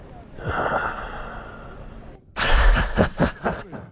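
Close crunching and chewing of food, with a louder, choppy burst of crunching about two and a half seconds in.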